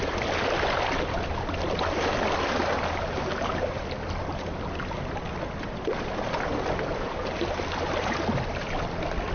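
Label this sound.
sea waves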